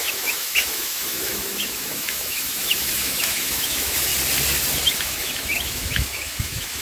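Week-old broiler chicks peeping faintly: short, high cheeps scattered every second or so.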